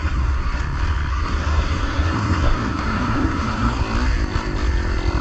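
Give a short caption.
Motocross dirt bike engine being ridden hard, its pitch rising and falling over and over as the throttle opens and closes through the track's straights and corners.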